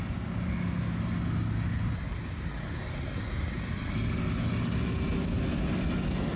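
Antonov An-2 biplane's single nine-cylinder radial engine droning steadily as the aircraft comes in low on its landing approach.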